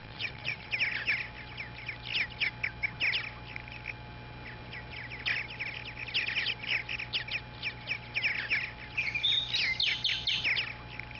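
Small songbirds chirping in quick runs of short, high notes, over a steady low background hum that grows louder near the end.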